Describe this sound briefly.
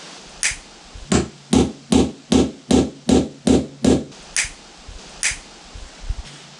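Hammer striking an eyelet setting tool to fix eyelets into a sail.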